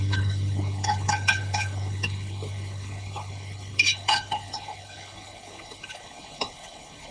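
Metal fork clinking and scraping against a cast-iron pan while scrambled egg is scraped off onto a plate: scattered sharp clinks, with a quick run of them about four seconds in. A low held tone fades away beneath them over the first six seconds.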